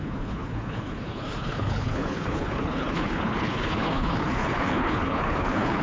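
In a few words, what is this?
vehicle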